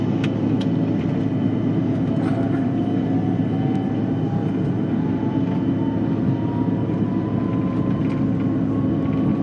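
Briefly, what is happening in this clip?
Jet airliner engines spooling up to takeoff power, heard from inside the cabin.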